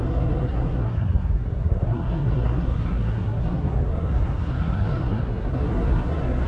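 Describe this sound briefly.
Steady street traffic noise: cars and motorcycles running along a busy road, with faint voices of people in the background.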